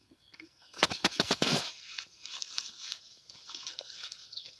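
Footsteps crunching through dry grass and stubble, with a burst of loud crackling and rustling about a second in, then fainter scattered rustles and ticks.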